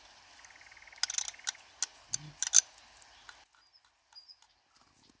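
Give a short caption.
Metal spoon stirring a sauce in a metal pot, clicking and scraping against the sides again and again.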